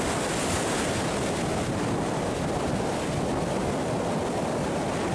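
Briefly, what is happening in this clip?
Sea surf washing and breaking over rocks.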